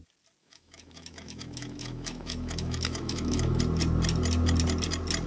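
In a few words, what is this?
clock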